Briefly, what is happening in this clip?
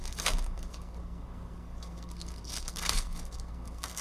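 Foil trading-card pack wrappers being torn open and crinkled by hand, in irregular crackly bursts.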